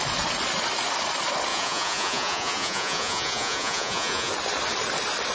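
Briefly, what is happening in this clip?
Water gushing out of the trunk of an old mulberry tree and splashing into the flooded ground at its base: a steady rushing, like a small stream or waterfall.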